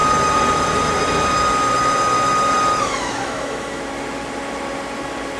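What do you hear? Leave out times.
Mazak CNC lathe running a thread-milling cycle, with a loud steady high whine from the spindle drive over machine noise.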